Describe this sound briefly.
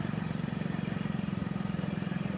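Steady low drone of riding along a road, heard on a mic that moves with the rider.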